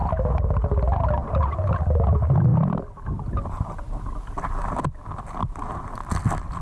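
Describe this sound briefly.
Underwater noise through a camera's waterproof housing in a river: a loud, steady rumble of moving water.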